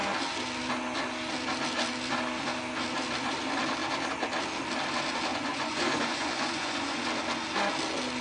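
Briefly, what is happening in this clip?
3D printer running a print: its stepper motors whir in short tones that shift in pitch and start and stop as the print head and bed move, over the steady hiss of the cooling fans.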